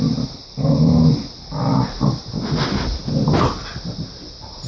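Dogs play-growling as they wrestle: several short, low growls in the first two seconds or so, then scuffling with a few sharp noises.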